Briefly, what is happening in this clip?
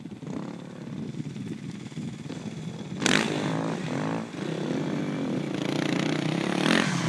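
Dirt bike engine revving up and down through the gears as it rides the track, its pitch rising and falling with the throttle. It grows loud each time it passes close, a few times, and fades between passes as it rides off across the jumps.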